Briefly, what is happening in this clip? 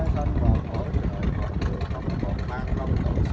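Voices reciting Buddhist prayers in Vietnamese in scattered short phrases, over a steady low rumble.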